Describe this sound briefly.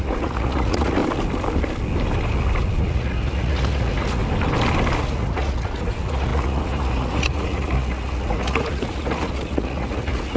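Wind rushing over the camera microphone while a mountain bike rolls fast down a dirt forest trail, with tyre noise on the dirt and scattered knocks and rattles from the bike over bumps.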